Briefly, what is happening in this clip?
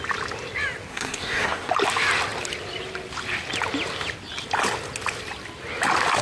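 Water splashing and sloshing in the shallows as a drag net is hauled ashore by hand, with fish flapping in the net.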